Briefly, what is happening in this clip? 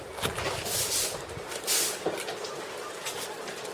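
Plastic packaging rustling and crinkling as a tablet is sleeved and a clear plastic bag is opened, in short bursts.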